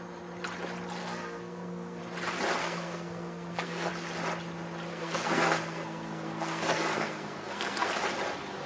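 Personal watercraft (jet ski) engine running with a steady drone, overlaid by repeated loud rushes of spray and hull slap on the water every second or so as it carves turns. The engine note drops about seven and a half seconds in.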